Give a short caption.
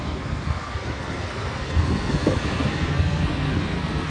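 Road traffic noise from cars on a busy street, with wind rumbling on the phone's microphone.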